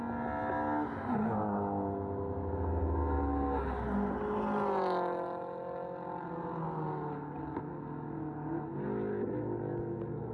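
Several cars running at speed down a racetrack straight and passing close by; their engine notes overlap, and the pitch drops as each car goes past, once about a second in and again around four and a half seconds in.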